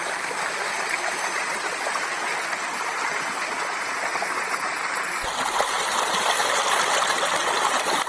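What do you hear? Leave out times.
Waterfall pouring into a pool: a loud, steady rush of falling and splashing water.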